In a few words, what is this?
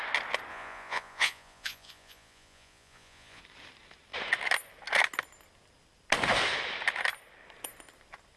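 rifle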